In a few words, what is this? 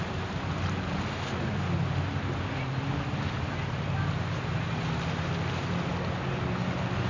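propeller airplane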